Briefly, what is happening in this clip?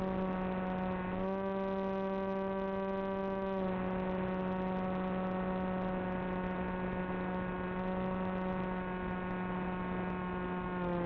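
Wing Wing Z84's brushless motor (Turnigy 2826 2200kv) and pusher propeller droning in flight, a steady pitched hum that follows the throttle.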